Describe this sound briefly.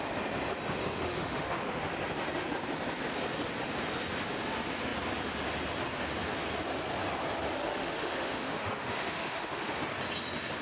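Freight cars of a manifest train rolling past, a steady noise of steel wheels on the rails.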